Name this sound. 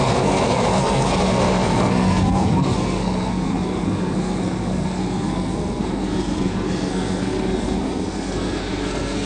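fire organ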